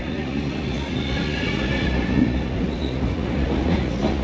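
A C14 metro car running at speed, heard from inside the carriage: a steady rumble of wheels on rails, with faint high tones over it in the first couple of seconds and a few light clicks near the end.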